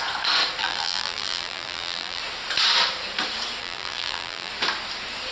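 A baby slapping and patting the lid of a metal butter-cookie tin with its hands: several sharp, uneven taps, each with a brief ring, the loudest about two and a half seconds in.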